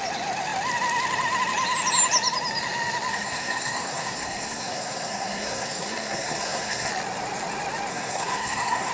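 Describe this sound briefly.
Scale RC crawler truck's electric motor and gear drivetrain whining steadily as it drives.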